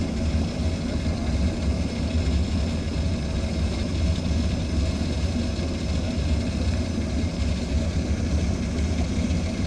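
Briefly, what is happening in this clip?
A motor vehicle's engine running steadily: a constant low drone that does not change speed.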